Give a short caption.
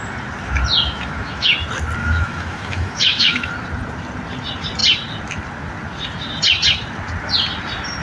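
Small birds chirping, faint.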